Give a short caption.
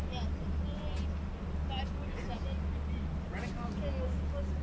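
A standing Long Island Rail Road diesel train with bi-level coaches idles at the platform, giving a steady low rumble throughout.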